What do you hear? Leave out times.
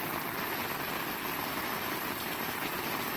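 Heavy rain pouring steadily, a dense, unbroken hiss with no let-up or thunderclap.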